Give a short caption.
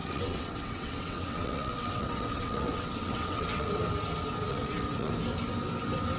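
Running noise of a Nankai Rapi:t electric train at speed, heard inside its onboard toilet cubicle.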